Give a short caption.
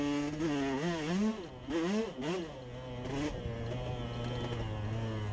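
Dirt bike engine being ridden on a rough trail, its pitch rising and falling again and again with the throttle.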